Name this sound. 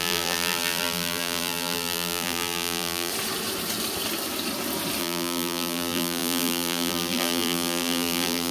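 frying fish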